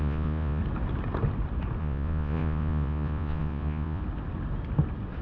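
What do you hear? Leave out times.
Rain falling steadily, with a few light knocks.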